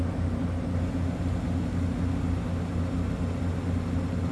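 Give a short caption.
Refrigeration compressor rack running with a steady deep mechanical hum, and a few faint clicks of tools being handled.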